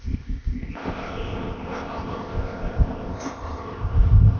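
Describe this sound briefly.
A bee buzzing in flight around low flowering plants.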